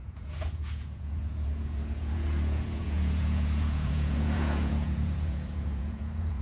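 A motor vehicle's engine rumbling low, growing louder over a few seconds and then easing off, as if passing by.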